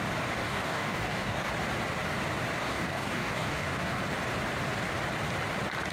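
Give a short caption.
Whitewater river rapids rushing over boulders, a steady broad rush that fades in and cuts off suddenly.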